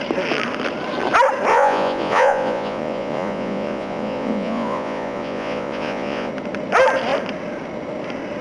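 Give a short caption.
Groenendael Belgian Shepherd dogs barking.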